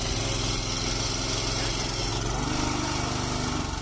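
Ittaly 9 hp power weeder's 177F single-cylinder petrol engine running steadily under load while its rotary tines till soil.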